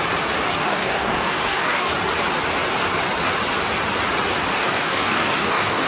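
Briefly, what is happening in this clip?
Steady rain falling on roofs and a tiled porch: an even hiss with faint scattered drop ticks.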